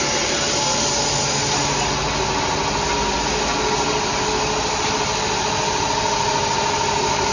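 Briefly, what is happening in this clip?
A water hose jet spraying the milking-parlour clusters and rail: a steady hiss with two sharp knocks.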